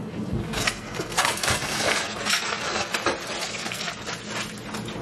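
Aluminium foil crinkling and crackling as a foil-wrapped piece of takeout food is handled and unwrapped, with a fork clicking against a plastic takeout container.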